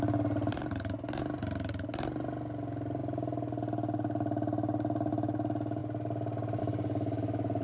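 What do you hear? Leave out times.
Straight-piped engine of a Craftsman DLT 3000 garden tractor running loud and steady while the tractor is driven.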